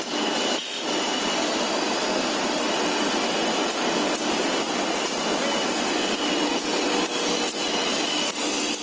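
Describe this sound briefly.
Woodworking machinery running, including a CNC side-hole drilling machine: a steady mechanical din with a faint high whine that comes and goes, and scattered clicks and knocks.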